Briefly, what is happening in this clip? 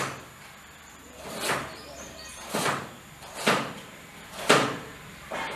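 A kitchen knife chopping through a carrot.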